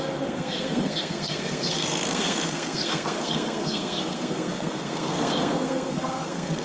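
Mountain bikes rolling past on a paved road, tyres running over the surface, with a swell as riders go by about five and a half seconds in. Short high chirps repeat irregularly throughout.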